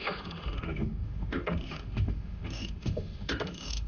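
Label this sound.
ratchet wrench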